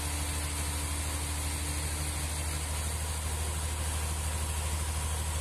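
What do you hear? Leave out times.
Sawmill engine idling with a steady, deep, even drone, no cut under way.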